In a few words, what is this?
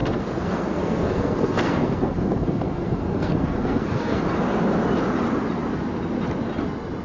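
train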